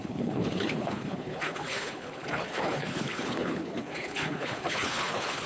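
Wind buffeting the microphone over water rushing along the bow of a moving boat. Several short splashes come through as dusky dolphins surface in the bow wave.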